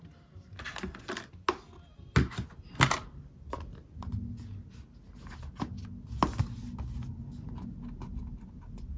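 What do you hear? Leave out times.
Product packaging being handled and torn open: irregular clicks, taps and scratchy tearing rustles.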